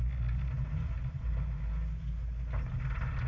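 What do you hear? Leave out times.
Off-road vehicle's engine running at low speed, swelling and easing with the throttle as it crawls along a muddy rutted track.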